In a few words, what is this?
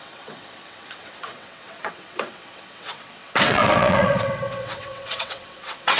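gunshot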